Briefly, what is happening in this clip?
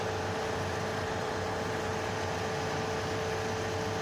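Steady drone of machinery running nearby, a constant hum held at a few fixed pitches.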